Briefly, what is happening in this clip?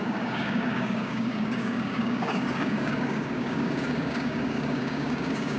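Tractor-PTO-driven Baumalight stump grinder cutting into a red cedar stump, the tractor engine running steadily under load. Many small ticks of chips being thrown run through it.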